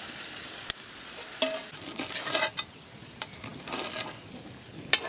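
Metal spatulas scraping and clacking on a large tawa as a thick chicken liver curry is turned, with several sharp clacks, over a faint sizzle.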